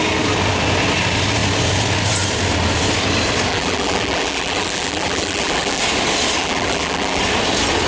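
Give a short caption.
Norfolk Southern freight train passing.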